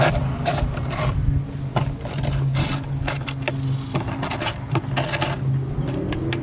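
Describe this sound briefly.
Irregular sharp mechanical clicks and clatter over a steady low hum.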